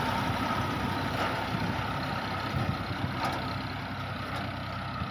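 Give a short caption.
Kirloskar tractor's diesel engine running steadily while pulling a row cultivator through a field.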